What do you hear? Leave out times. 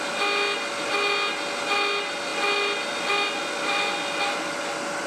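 High-speed rotary cutter of a lathe threading jig, spinning at about 3,000 RPM, running with a steady whine and a rhythmic pulsing as it cuts threads into a turned box piece.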